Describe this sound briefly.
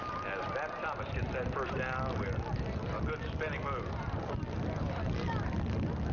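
Overlapping voices of spectators chatting near a camcorder's built-in microphone, no single voice clear.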